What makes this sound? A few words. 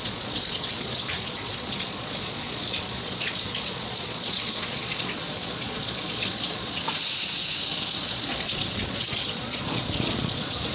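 water spray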